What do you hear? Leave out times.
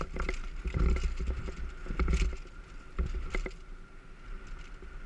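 Specialized Demo 8 downhill mountain bike rolling fast over rough dirt singletrack, heard from a helmet camera.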